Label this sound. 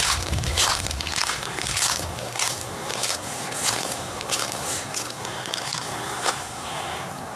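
footsteps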